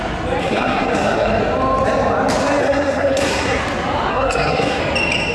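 Badminton rackets striking the shuttlecock every second or so, each sharp hit echoing in a large sports hall, over indistinct voices in the hall.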